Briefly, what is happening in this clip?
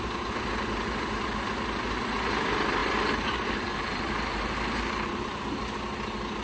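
Iveco Trakker AD260T45 truck's diesel engine running steadily at idle while its loader crane is worked.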